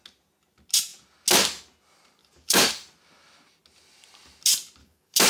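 A pneumatic air stapler firing staples through the wooden top bars of beehive frames into the end bars. It gives sharp shots about a second apart, three loud and two lighter.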